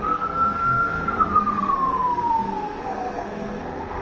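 A siren wailing: one slow rise and fall in pitch, beginning to rise again near the end, over a steady low hum.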